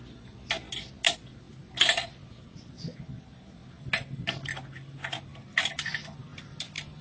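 Irregular metal clicks and taps from a homemade steel chainsaw mill attachment being adjusted by hand, the loudest about a second and one and a half seconds in, over a faint steady low hum.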